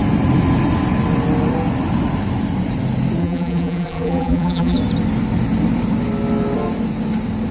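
Street sweeper truck at work along the kerb: its engine running with a steady rumble, mixed with the noise of the rotating side brush and suction sweeping up litter.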